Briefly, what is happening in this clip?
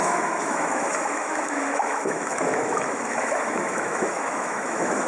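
Kayak paddles dipping into and splashing through calm water as a group paddles along.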